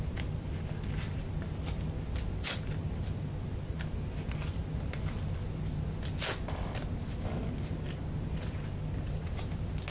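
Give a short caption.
Foil alcohol prep pad packets being torn open and handled in gloved hands.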